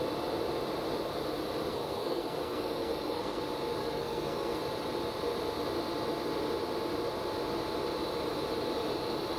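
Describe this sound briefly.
Wieland FS-216 industrial coolant and swarf vacuum running steadily in overpressure mode: a motor whine over a rushing hiss. It is pushing coolant back out through its hose, with coolant gushing into a machine's coolant tank.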